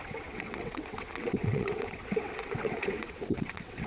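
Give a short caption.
Water splashing and gurgling.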